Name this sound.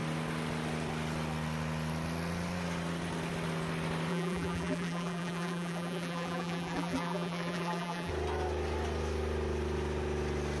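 tractor engine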